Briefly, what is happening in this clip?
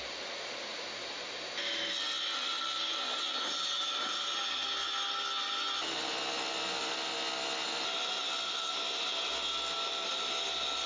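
A power tool running steadily on wood.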